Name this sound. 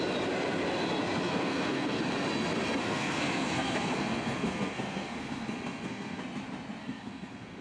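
freight train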